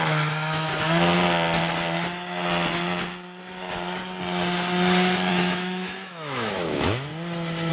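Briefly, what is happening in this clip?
Two-stroke chainsaw running at a steady high speed as it saws through lake ice.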